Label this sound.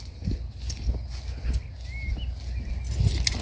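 footsteps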